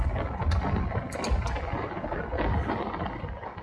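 Steady low rumble of road and wind noise inside a moving car, with a few short clicks.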